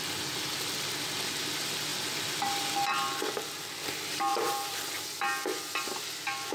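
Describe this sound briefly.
Chicken pieces frying in hot oil in a steel pot, with a steady sizzling hiss.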